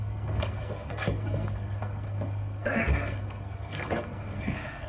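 Handling of a cardboard box and packaged ready meals: scattered knocks and rustles, with a heavier thump about three seconds in, over a steady low hum.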